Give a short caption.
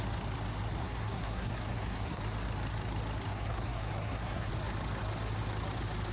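Several vintage tractor engines running steadily at low speed as small grey Ferguson tractors drive slowly past in a line, a continuous low drone.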